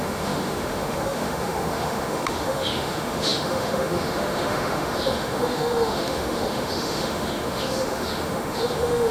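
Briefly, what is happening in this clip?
Birds chirping: many short, high chirps throughout.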